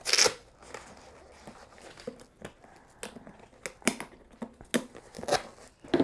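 Tissue paper rustling twice as a motocross boot is shifted in its box, followed by a run of sharp, irregular clicks from the boot's buckles being handled.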